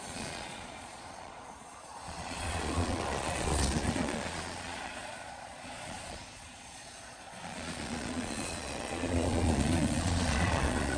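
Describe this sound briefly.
A train rolling past on the track.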